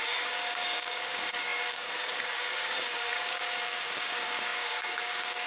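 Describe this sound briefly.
Aerosol spray-primer can in use: a few short spits and sharp clicks, scattered through a faint, steady background hum.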